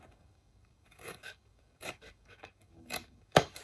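Scissors snipping through folded paper in several short, faint cuts, with a sharp click near the end.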